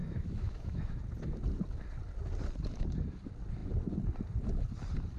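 Wind rushing over the camera microphone on a fast mountain-bike descent, with the tyres rumbling over the dirt trail and irregular knocks and rattles from the bike over bumps.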